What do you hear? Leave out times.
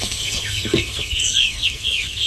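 A flock of chickens clucking.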